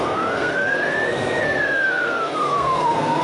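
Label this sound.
siren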